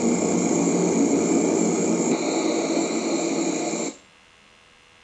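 Pressure relief valve on a Hydro-Tek hot-water pressure washer's coil venting: a loud, steady hiss as over-pressure in the overheated coil blows out as steam. A higher note joins about two seconds in, and the hiss cuts off suddenly about three and a half seconds in as the valve reseats.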